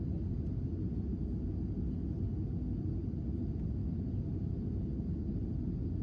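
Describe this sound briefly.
Passenger airliner on its approach for landing: a steady, loud, low rumble with a faint high whine above it.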